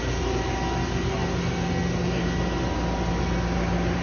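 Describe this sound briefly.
Mazak VNC-410B vertical machining center running with its coolant flooding the work: a steady mechanical hum carrying several steady tones.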